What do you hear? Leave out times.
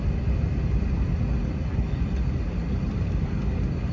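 Steady low rumble inside an Airbus A321 cabin, from its IAE V2500 engines and the airframe, holding an even level throughout.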